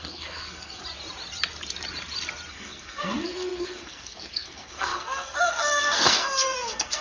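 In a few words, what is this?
rooster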